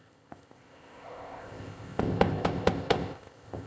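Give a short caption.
Hammer striking a screwdriver set against the rusted steel locking ring of a 2005 Jeep Grand Cherokee fuel pump sending unit on its tank, knocking the seized ring around to break it free.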